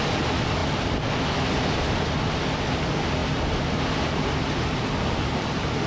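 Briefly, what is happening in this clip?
Steady running of a Chao Phraya Express Boat under way: a low engine hum under the rush of water along the hull, with wind buffeting the microphone.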